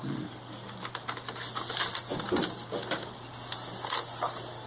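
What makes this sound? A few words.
paper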